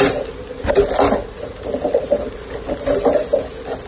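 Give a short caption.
Cardboard LEGO box being shaken and emptied, with plastic bags of bricks rattling and knocking onto a wooden table and the packaging rustling.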